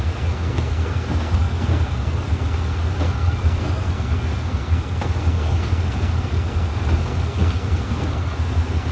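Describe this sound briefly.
Eastern & Oriental Express passenger coaches rolling slowly along the platform, a steady low rumble with no break.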